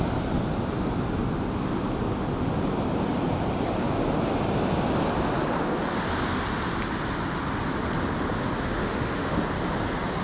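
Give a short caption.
Ocean surf breaking and washing up onto a sandy beach. The steady rush swells louder a few times as waves come in.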